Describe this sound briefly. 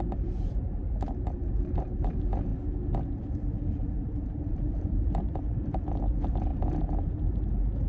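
Low road rumble and engine drone inside the cabin of a 2012 Toyota RAV4 on the move.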